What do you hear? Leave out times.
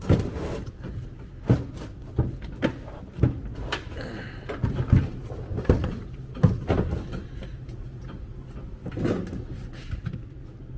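Hard plastic knocks and clunks, a dozen or so spread irregularly, as a Milwaukee Packout tool box and its lid are moved and handled, over a steady low hum.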